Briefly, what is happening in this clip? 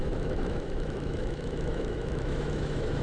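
Suzuki Volty single-cylinder motorcycle running at steady cruising speed, its engine note mixed with a constant rush of wind and road noise.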